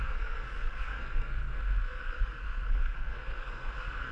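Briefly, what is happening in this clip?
Wind buffeting the camera's microphone as the skier slides down a groomed piste, with the swish and scrape of skis on packed snow.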